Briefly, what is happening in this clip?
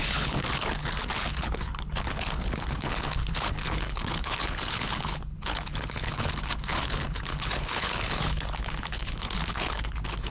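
Plastic compression bag crinkling and rustling as bedding is handled and pushed into it.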